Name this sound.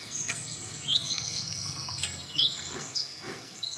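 water pouring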